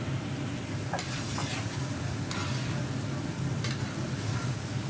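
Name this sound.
frying food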